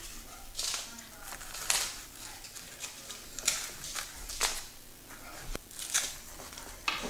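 A pencil poking holes in moist potting soil in cardboard egg-carton seed cells: a series of short taps and scrapes, about a dozen, irregularly spaced.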